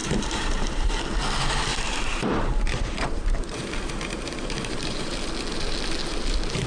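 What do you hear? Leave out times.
Red-hot knife blade pressed through a hard plastic fishing lure: a crackling hiss over a steady low rumble, with a few sharp knocks as the blade works through the plastic.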